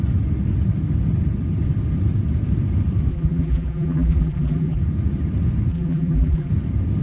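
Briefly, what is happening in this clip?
Jet airliner cabin noise in flight: a deep, steady rumble of the engines and rushing air.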